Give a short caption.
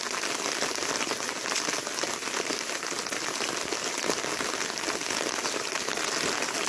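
Steady rain falling, a dense run of small drop ticks over an even hiss.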